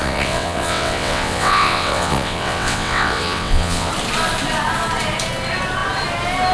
takasaki, fish supermarket
a supermarket specialised on seafood - a salesman offering several kinds of fresh fish and seaweed
international city scapes and social ambiences